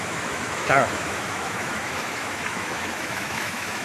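Waterfall rushing steadily: the constant roar of water pouring over rock close by.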